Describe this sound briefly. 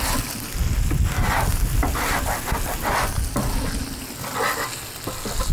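Bacon and burger patties sizzling steadily on a flat-top steel griddle, with a metal scraper scraping across the griddle surface and a few short metallic clinks.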